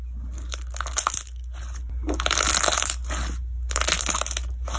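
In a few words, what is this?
slime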